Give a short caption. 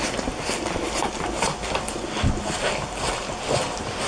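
A husky licking cream off the inside of a cardboard cake box: a long, irregular run of small wet licking clicks, its tongue working against the cardboard.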